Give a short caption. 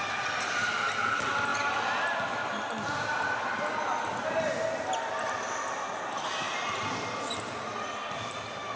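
Table tennis balls clicking off bats and the table in rallies, over a steady babble of many voices in a sports hall.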